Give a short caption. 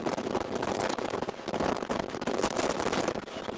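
Strong storm wind buffeting the camcorder's microphone.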